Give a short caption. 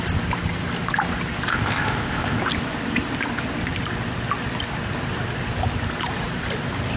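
Water trickling and gurgling in a plastic tub, with a faint steady low hum and occasional small sharp splashes.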